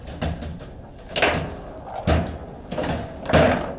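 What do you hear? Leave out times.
Table football in play.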